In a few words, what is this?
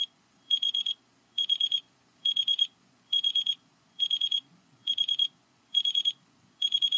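avalanche beacon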